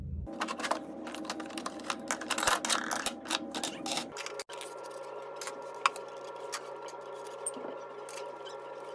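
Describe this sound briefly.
Irregular light clicks, clacks and taps of a metal cabinet-hardware drilling jig being handled and adjusted: sliding stops and rulers knocking together and thumbscrews being worked.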